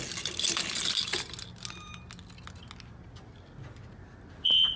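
A ring of keys jangling as a key is worked at a Bosch fire alarm pull station's lock. About four seconds in comes one short, loud, high alarm tone, a System Sensor SpectrAlert Classic horn strobe sounding briefly during a walk test, with a ringing tail.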